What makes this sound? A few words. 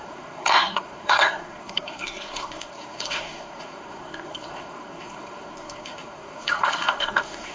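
glasses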